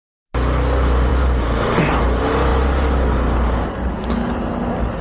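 About a second of silence, then steady city road-traffic noise with a deep low rumble; a man's voice starts just before the end.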